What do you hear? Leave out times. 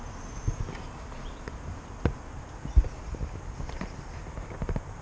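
Footsteps and irregular knocks of a handheld camera being moved about, under a low wind rumble on the microphone.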